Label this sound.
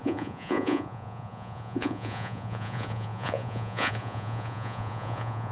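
cab mount hardware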